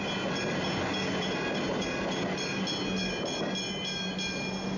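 Comeng electric suburban train passing at speed through the level crossing, its wheels clattering over the rail joints, until it clears about four seconds in. Under it the crossing's warning bells ring steadily.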